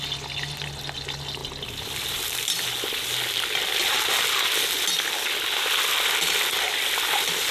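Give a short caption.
Lamb ribs frying in hot rendered fat in a cast-iron kazan.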